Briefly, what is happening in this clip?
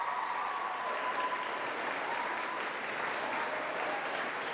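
Audience and cast applauding: many hands clapping in a steady, even patter.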